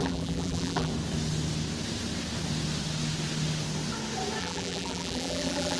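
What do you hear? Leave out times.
Water pouring from a hose onto a wet stone floor while a broom scrubs and pushes it along, a steady hiss and splash.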